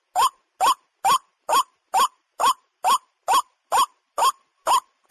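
White-breasted waterhen calling: a short, rising note repeated steadily, about two calls a second.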